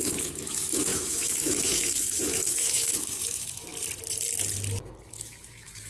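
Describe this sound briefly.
Water poured from a plastic container splashing over a mountain bike's rear cassette and derailleur, rinsing degreaser off the drivetrain.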